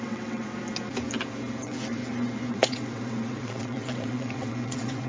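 A faint, steady low electrical hum with a few small, sharp clicks and taps of light handling at a workbench. The clearest click falls a little before the middle.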